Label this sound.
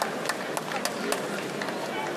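clapping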